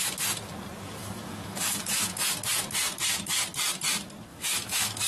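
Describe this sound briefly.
Trigger spray bottle misting houseplants with water.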